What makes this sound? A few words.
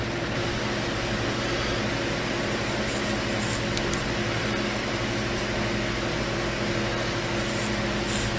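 machine hum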